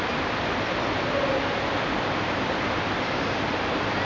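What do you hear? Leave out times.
Steady rush of water in a river lock chamber: an even hiss that neither rises nor falls.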